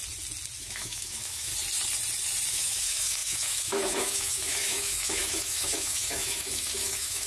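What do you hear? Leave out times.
Sliced onions and green chillies frying in hot oil in a metal kadai, stirred with a spatula.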